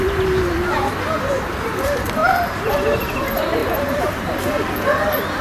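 Indistinct voices talking in the background, no words clear, over outdoor ambience.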